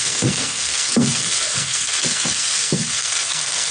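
A ling fillet sizzling steadily as it shallow-fries in a frying pan, the oil barely covering the bottom of the pan. A few short knocks sound over the sizzle, the loudest about a second in.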